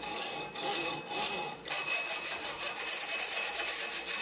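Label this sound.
sandpaper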